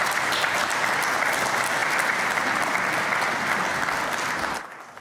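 Large audience applauding steadily, the clapping cutting off abruptly near the end.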